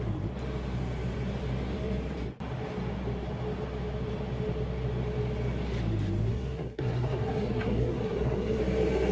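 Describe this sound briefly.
Bobcat T300 compact track loader's diesel engine running steadily while grading a dirt trail, a low drone with a steady whine above it. It breaks off briefly a few times.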